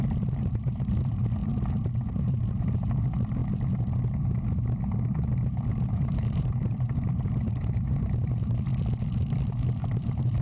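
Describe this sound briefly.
Loud, steady wind rumble on the microphone of a bike-mounted action camera riding at race speed in a bunch of road cyclists.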